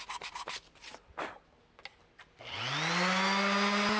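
A quick run of rattling clicks, then a little over halfway in a small electric power tool motor spins up with a rising whine and runs steadily.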